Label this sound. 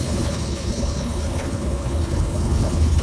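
TIG welder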